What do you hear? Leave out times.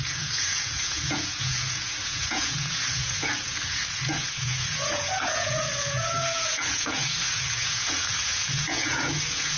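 Onion, red chillies and onion-garlic paste sizzling in oil in a non-stick frying pan while a spatula stirs and scrapes them, with scattered clicks and taps of the spatula on the pan.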